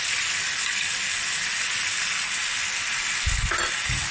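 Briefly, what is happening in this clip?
Diced chicken breast and broccoli sizzling in coconut oil in a frying pan while a curry and coconut-milk paste is spooned in and stirred; a steady sizzle.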